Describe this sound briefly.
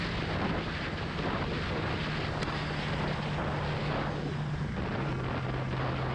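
Sportbike riding with heavy wind rush on the rider's camera over a steady engine note, which drops in steps as the bike slows toward an intersection.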